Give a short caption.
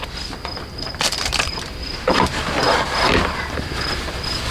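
Leather and canvas being handled and folded on a work table.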